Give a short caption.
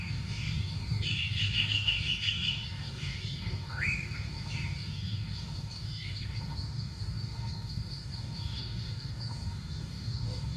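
Wild birds singing outdoors.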